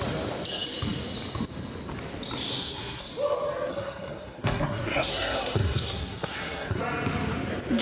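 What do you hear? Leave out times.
Indoor basketball game on a hardwood gym floor: a basketball bouncing and sneakers squeaking in short high chirps, with players' voices echoing around the large hall.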